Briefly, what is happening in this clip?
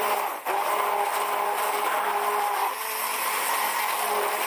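Stainless-steel immersion blender running in a plastic jug, blending frozen strawberries, banana, oats and kefir into a smoothie.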